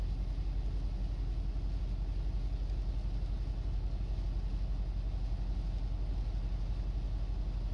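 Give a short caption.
A truck's engine and road noise hold a steady low drone.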